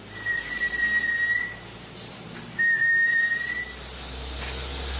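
Two long whistled notes at a steady high pitch, each about a second long, the first starting near the beginning and the second about a second and a half after the first ends.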